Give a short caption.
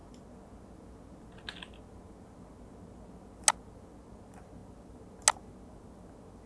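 Computer mouse clicking over a low steady room hum.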